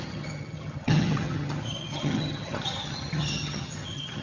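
Sports-hall sound between table tennis points: a sudden loud, echoing thud about a second in, light taps of a celluloid table tennis ball, and short high squeaks like sports shoes on the wooden hall floor in the second half.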